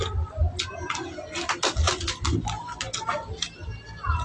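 Close-up crunching and chewing of raw cucumber: a run of crisp, sharp clicks, busiest around two seconds in.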